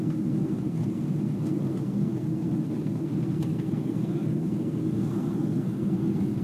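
Steady low drone inside the cabin of a Boeing 777-300ER during the climb after takeoff: its twin GE90-115B engines and the rush of air past the fuselage.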